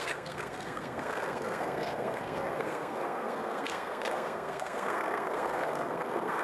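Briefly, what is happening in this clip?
Skateboard wheels rolling over paving: a steady, loud rolling rumble with a few sharp clicks scattered through it.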